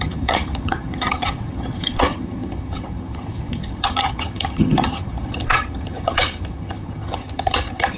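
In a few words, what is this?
battery cover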